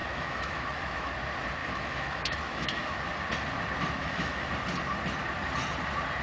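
A Norfolk Southern GE Dash 9-40CW diesel locomotive rolling slowly past, its diesel engine running steadily. A few sharp clicks come at uneven intervals as the wheels cross rail joints.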